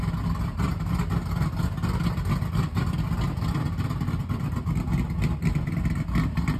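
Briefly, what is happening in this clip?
Dirt-track race car V8 running loud and steady through open headers.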